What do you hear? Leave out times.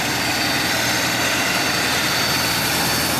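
Bucket truck's engine idling steadily, keeping the hydraulics running for the boom, which moves during this time.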